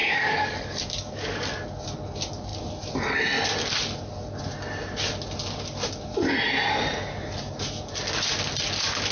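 Bread dough being shaped by gloved hands on paper, with soft rustling and crinkling that grows busier near the end. A man's audible breaths come about every three seconds.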